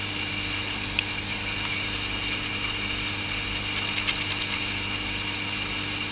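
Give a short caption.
Steady low hum of running aquarium equipment.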